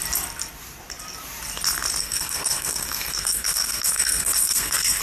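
Light, scattered clicks and taps of a wand toy's plastic ball knocking on a tiled floor as a kitten bats at it, with a short lull about half a second in.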